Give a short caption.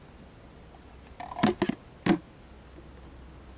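Hard plastic clunks as a plastic pitcher and a plastic feeder part are handled.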